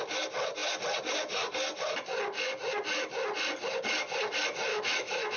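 Backsaw sawing through the old wooden side of a Japanese plow plane in quick, even strokes, about five a second.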